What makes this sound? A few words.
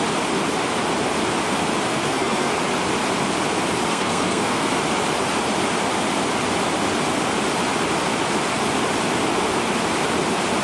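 rapids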